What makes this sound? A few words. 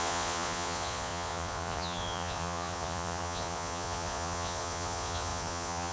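wind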